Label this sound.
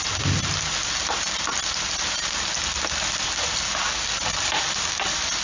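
frying onions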